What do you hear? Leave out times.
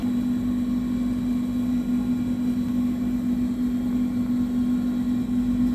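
Steady low hum of workshop machinery.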